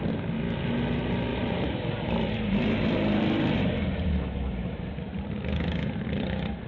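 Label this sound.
lawn mower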